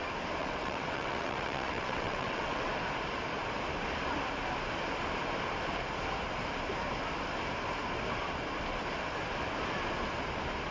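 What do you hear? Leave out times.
Steady rush of pumped water flowing down an open wild-river water-slide channel, with no rhythm or distinct events.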